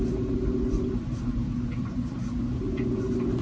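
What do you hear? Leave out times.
Outgoing phone call ringing over a phone's speaker.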